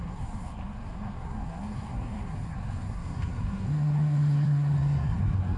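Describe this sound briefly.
Heavy truck's diesel engine idling, heard from inside the cab, with three short hisses of compressed air from the air-brake system.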